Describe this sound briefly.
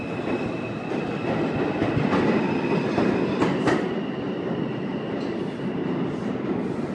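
R142 subway train accelerating out of the station and running past, its AC propulsion whining in steady tones that shift in pitch, with wheel clacks and a high sustained whine.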